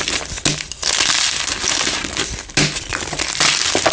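Blocks of gym chalk crushed and crumbled by hand, gritty crunching with a few sharp snaps as pieces break off and fall onto the chalk below.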